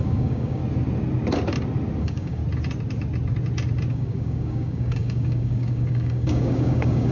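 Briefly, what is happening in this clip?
Steady low hum of a store's ventilation and refrigerated display cases.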